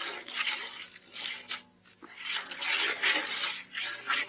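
Metal ladle stirring liquid curry gravy in a steel pot: repeated swishing, scraping strokes, about two or three a second, with a brief pause near the middle.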